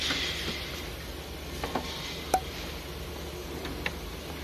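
Scattered light clicks and knocks from the latch area of a car hood, over a steady low hum. One sharper click comes about two and a half seconds in.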